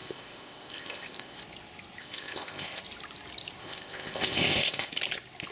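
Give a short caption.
Lake water trickling and dripping softly as a carp is held in the shallows.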